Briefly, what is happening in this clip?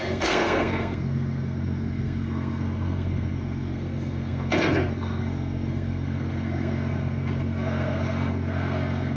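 Loaded barbell and its iron plates clanking against the metal rack during an incline bench press set.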